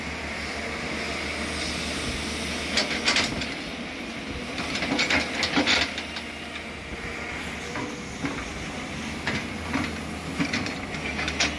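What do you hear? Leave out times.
Tata Hitachi tracked hydraulic excavator running, its diesel engine a steady low drone with a higher whine that comes and goes as the boom and bucket work.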